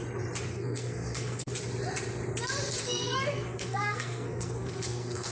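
Indoor swimming pool ambience: a steady hum with water noise and scattered splashes, and children's voices calling out in the middle.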